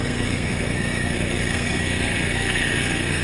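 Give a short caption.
Underwater sound on a shallow oyster reef: a steady low drone with a few sharp clicks.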